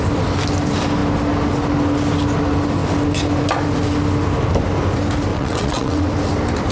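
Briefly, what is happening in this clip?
A knife working through a whole milk-fed lamb carcass on a wooden cutting board.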